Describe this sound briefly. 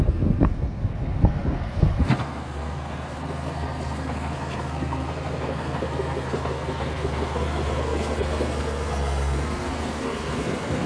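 Shantui bulldozer's diesel engine running.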